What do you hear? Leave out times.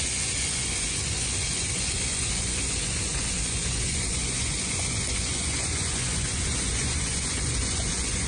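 Marinated chicken sizzling on a hot ridged grill pan over a gas flame, a steady frying hiss.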